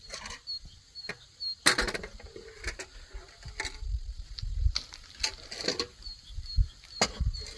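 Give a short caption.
Irregular crunching and clicking of footsteps on dry ground.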